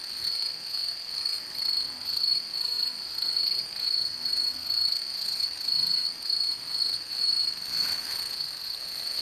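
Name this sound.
insect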